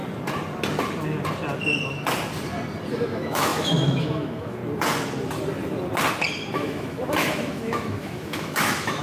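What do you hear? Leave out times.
Badminton rackets striking a shuttlecock in a doubles rally.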